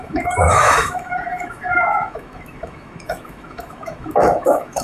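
Cloth duster wiping a whiteboard: a burst of rubbing about half a second in, then a quick run of short wiping strokes near the end.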